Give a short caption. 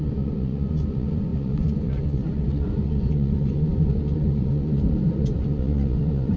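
Airliner cabin noise while taxiing: a steady rumble of the jet engines and cabin air, with a steady hum over it.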